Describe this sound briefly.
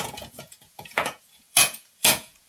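Repeated chopping.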